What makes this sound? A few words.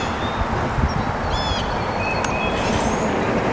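birds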